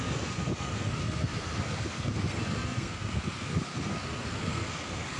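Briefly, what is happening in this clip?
Rough surf breaking and washing over the shore as a steady rumbling roar, with wind buffeting the microphone in gusts. A faint, steady high tone runs underneath.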